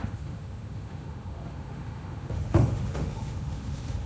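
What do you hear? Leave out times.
Steady low rumble of street background noise.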